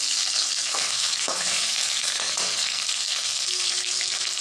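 Chicken pieces sizzling steadily in hot oil in a stainless steel pan, nearly browned, with a metal spatula scraping and clicking against the pan a few times.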